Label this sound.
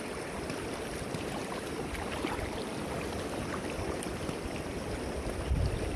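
river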